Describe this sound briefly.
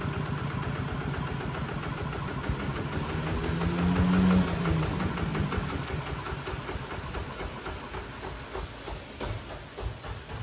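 Small Kubota single-cylinder diesel engine running.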